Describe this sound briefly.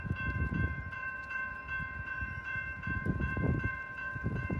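Metra commuter trains with EMD F40PH diesel locomotives passing, with rumbling surges of engine and wheel noise.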